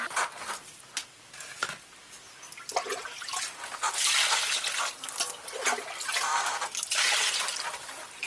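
A few sharp knocks of a cleaver on a wooden chopping board near the start, then water sloshing and splashing as a whole fish is rubbed and washed by hand in a plastic basin.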